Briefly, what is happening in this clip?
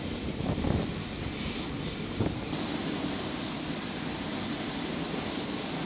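Aircraft turbine engines running on the flight line, with a steady high whine and hiss, while an AH-1W Super Cobra taxis in for ground refuelling.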